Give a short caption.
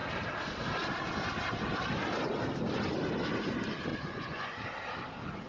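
Kingtech K140 turbine of an RC F1 Fortune jet running continuously in flight: a rushing roar with a high turbine whine.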